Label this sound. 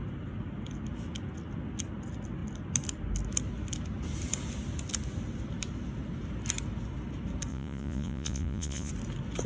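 nail foil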